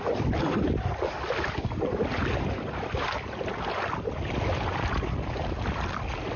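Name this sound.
footsteps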